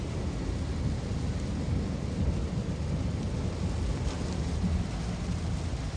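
Heavy rain on a moving car, heard from inside the cabin: a steady hiss of rain and tyres on the wet road over a constant low rumble.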